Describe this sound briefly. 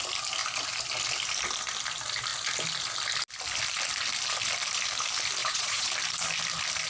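Marinated chicken pieces frying in hot oil in a wok.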